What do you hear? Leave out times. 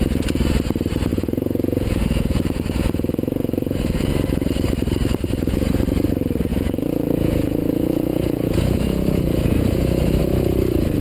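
Husqvarna TE511 single-cylinder four-stroke dirt bike engine being ridden on a rough trail, muffled, its revs rising and falling continually, with rattling and knocks from the bike over the uneven ground.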